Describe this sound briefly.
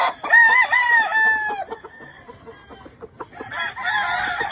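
Gamefowl roosters crowing, one call after another and often overlapping, with clucking between the crows.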